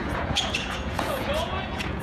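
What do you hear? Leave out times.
Tennis rally on an outdoor hard court: the ball is struck by rackets and bounces off the court.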